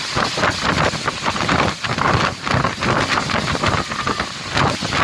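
Strong cyclone wind gusting through trees and buffeting the microphone, rising and falling in uneven gusts.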